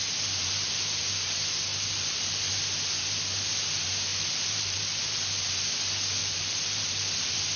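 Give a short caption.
Steady hiss of recording noise, strongest in the high range, with a low steady hum underneath; it does not change at all, and there is no speech.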